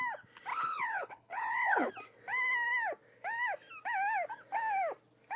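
3-week-old cavachon puppy whining in a rapid series of about nine short, high-pitched cries, each rising and then falling in pitch.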